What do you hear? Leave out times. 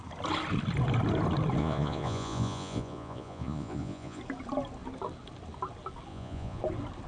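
Scuba diver breathing through a regulator underwater.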